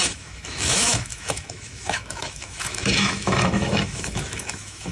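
Zipper on a fleece vest being pulled open in a few short rasping strokes, the loudest about three seconds in, followed by fainter rustling of the fleece as the vest is spread open.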